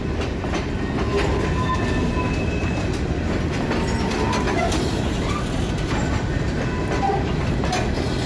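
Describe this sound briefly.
Empty stone-train hopper cars rolling slowly past close by: a steady rumble and rattle of steel wheels on the rails, with short high wheel squeals now and then.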